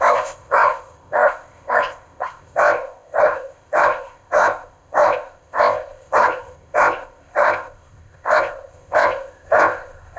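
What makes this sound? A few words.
dog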